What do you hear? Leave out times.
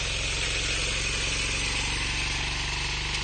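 Engine of a walk-behind power tiller running steadily under load while its rotary tines churn soil.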